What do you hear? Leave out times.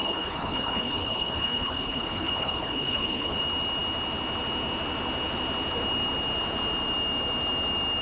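Caterpillar D8H bulldozer's diesel engine running under load as the machine creeps slowly, with a steady high-pitched whine over the engine.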